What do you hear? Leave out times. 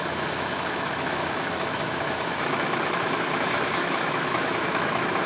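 Fire truck's engine running steadily, an even rumble and hiss.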